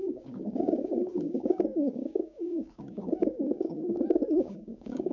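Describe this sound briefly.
Pigeons cooing in low, continuous repeated phrases.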